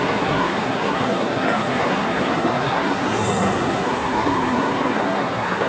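Steady, even background din of a crowded mall atrium, with no talking from the stage.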